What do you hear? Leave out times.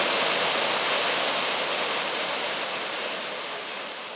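Niagara Falls.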